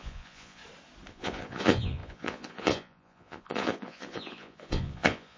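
Hand tools knocking and clattering in a plastic tool tray as they are picked through: a string of separate sharp knocks and clunks, loudest about one and a half seconds in and again near the end.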